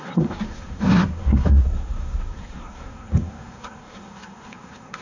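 Handling noise from a 29er mountain bike wheel and its Schwalbe Magic Mary tyre being pressed and moved on a wooden bench: a knock, a cluster of heavier dull thumps, then one more thump.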